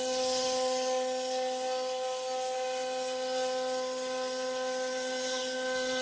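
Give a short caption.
CNC router spindle running with its bit cutting plywood: a steady whine over a loud hiss of cutting.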